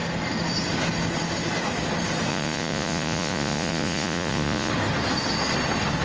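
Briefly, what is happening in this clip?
BNSF double-stack intermodal train's loaded well cars rolling past: a loud, steady rumble and clatter of steel wheels on rail.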